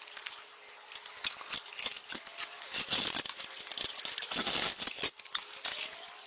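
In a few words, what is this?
chain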